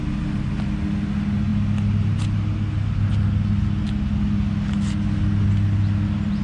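Pickup truck engine idling, a steady low hum, with a few faint ticks over it.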